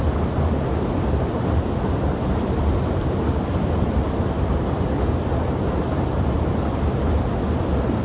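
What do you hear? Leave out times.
Small mountain stream cascading over boulders.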